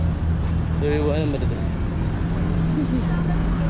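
A vehicle engine running steadily close by, a low rumble and hum under street traffic noise.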